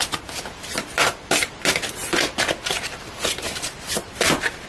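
A tarot deck being shuffled by hand: packets of cards lifted and dropped onto the pile, giving irregular sharp slaps and clicks, with a brief lull about four and a half seconds in.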